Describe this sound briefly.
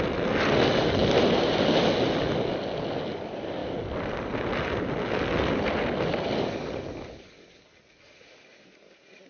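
Wind buffeting the microphone of a skier's helmet or chest camera, mixed with the hiss of skis sliding over snow on a fast downhill run.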